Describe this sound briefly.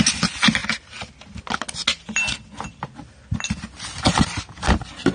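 Handling noise from unpacking a wax warmer: cardboard box and packaging rustling, with irregular knocks and a few sharp clinks of the hard warmer parts, two of which ring briefly.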